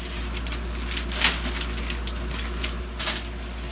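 Plastic bag crinkling and rustling as it is pulled off a foam RC model plane's fuselage, with a sharper crackle about one and a half seconds in, over a steady low hum.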